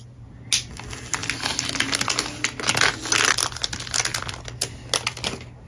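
Thin plastic packaging bag crinkling and rustling in irregular crackles as it is cut open with a utility knife, after a single sharp click about a second in.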